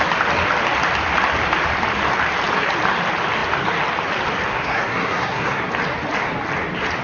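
Arena crowd applauding after a point, a dense patter of clapping that thins out and softens near the end.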